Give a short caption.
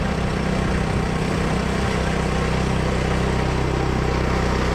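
Woodland Mills HM122 portable bandsaw mill running, its engine droning steadily as the band blade cuts through a poplar log.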